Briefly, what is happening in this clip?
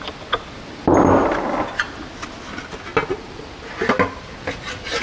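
Handling noise of a plastic flanging die and a freshly flanged aluminium aircraft rib.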